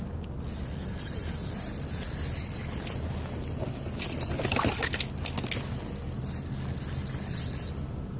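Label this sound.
fishing reel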